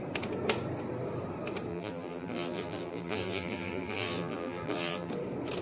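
Ratcheting offset service wrench clicking as it turns a 3/8"-16 plug tap cutting threads into the steel freezer door frame, in short irregular runs over a steady low background hum.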